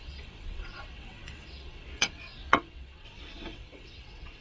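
Eating with a knife and fork: a few sharp clicks of cutlery on the plate, two close together about two seconds in, the second the loudest, amid quiet chewing.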